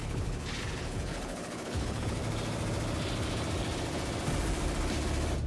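Automatic gunfire: a machine gun firing long, rapid bursts, echoing in an indoor shooting range, with a brief break about one and a half seconds in.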